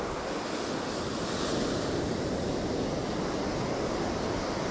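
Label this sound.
surf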